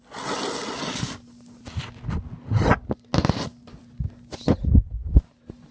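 Handling noise as the recording phone is moved around: about a second of rustling, then a run of irregular knocks and rubs with a few low thumps.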